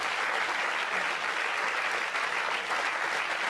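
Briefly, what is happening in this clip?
Audience applauding steadily: dense, even clapping from a full house.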